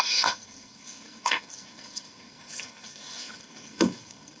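Stylus on a tablet's glass screen: a few sharp taps, the loudest about half a second in and again about four seconds in, with short soft scratchy strokes between the first taps.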